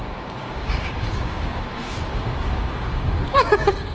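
Steady low rumble of parking-garage background noise, with a brief burst of laughter near the end.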